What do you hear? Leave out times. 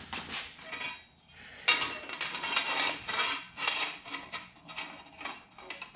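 Metal plant-stand parts being fitted together by hand: the curved legs clinking, rattling and scraping against the round metal hub, with small ringing clinks.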